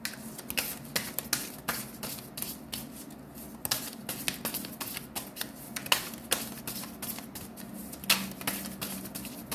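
A deck of tarot cards being shuffled by hand: a run of quick, irregular papery clicks.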